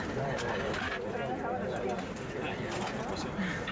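Several people's voices chatting, partly overlapping, too indistinct for words, with a few short clicks.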